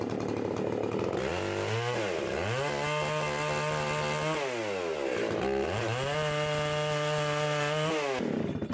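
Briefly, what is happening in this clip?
Old Husqvarna two-stroke chainsaw.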